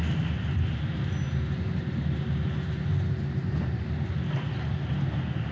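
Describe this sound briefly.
Keikyu 1000-series electric train running at speed, heard from inside the front car.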